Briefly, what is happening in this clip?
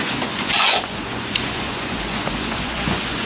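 Bricklaying at a wall: irregular sharp taps, knocks and scrapes of trowels and bricks on the wall as bricks are laid and bedded in mortar.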